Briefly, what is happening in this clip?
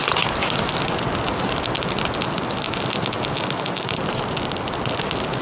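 Small kindling fire of split sticks crackling with many quick, sharp pops.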